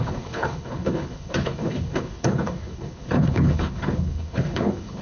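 Irregular clicks and knocks of plastic retaining clips and metal linkage rods being worked inside a pickup truck door shell, as a clip is snapped over the outside door handle's rod. The loudest knocks come about three and a half seconds in.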